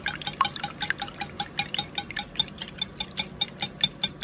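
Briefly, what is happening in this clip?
Metal wire whisk beating raw eggs in a glass bowl.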